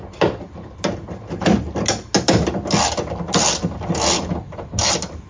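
Hand ratchet turning a 10 mm socket to back out a bolt: a run of sharp pawl clicks, then four longer strokes of rapid clicking as the handle is swung back and forth.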